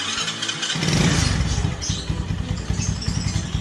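Rusi Korak 110 motorcycle's 110 cc single-cylinder engine starting about a second in, with fast, uneven low firing as it catches and runs. It is being started to check for vibration after its engine mounts were replaced.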